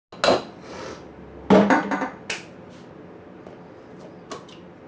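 Sharp clacks and knocks of kitchen utensils: a potato masher against a mixing bowl, then a small plastic tub being handled. There is a loud clack near the start, a cluster of knocks about two seconds in, and single clicks later.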